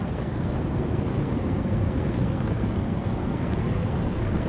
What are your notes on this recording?
On the coast, Waves and tides, Zoom H2n MS +XY